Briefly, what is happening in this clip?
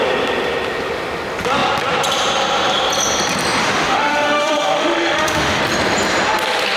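Futsal being played in an echoing gym hall: the ball thudding off feet and the wooden floor, players shouting to each other, and short high shoe squeaks on the floor.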